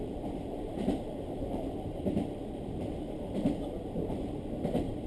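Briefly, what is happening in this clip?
Diesel railcar of a Hidaka Main Line local train heard from inside the carriage while under way: a steady low rumble of engine and wheels.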